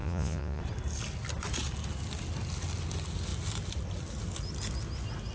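Crinkling and rustling of a tinsel and flower garland being handled and pulled loose from a tractor's bonnet, in quick irregular ticks, over a steady low rumble.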